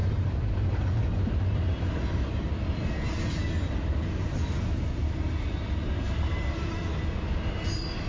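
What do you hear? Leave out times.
CSX mixed freight train's tank cars and double-stack intermodal cars rolling past close by: a steady rumble of steel wheels on rail, with brief high wheel squeals several times.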